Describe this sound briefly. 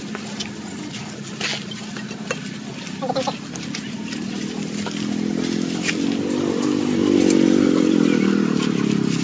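Hands scraping and pressing dry sandy soil, with scattered small crackles and taps, over a steady low hum.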